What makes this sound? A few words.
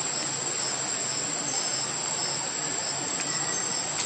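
insects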